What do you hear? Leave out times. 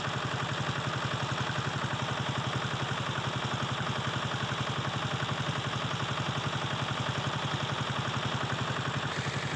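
Small engine running steadily to drive a high-pressure crop-spraying pump, a fast, even pulsing that does not let up, with the hiss of the spray jet.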